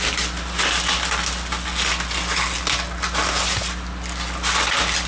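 Plastic cling wrap crinkling as it is pulled off and pressed over a bowl, in irregular rustles.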